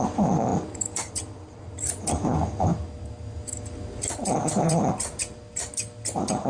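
Curved grooming scissors snipping in quick runs of small clicks as the face of a Yorkshire terrier is trimmed. Several short, falling low vocal sounds come between the runs of snips, which fit the Yorkie grumbling while its chin is held.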